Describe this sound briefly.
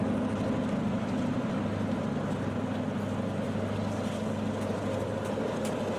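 EMD diesel locomotives led by a GP38-2, with its 16-cylinder 645 engine, working hard to haul a freight train up a grade, growing louder as they approach and come alongside.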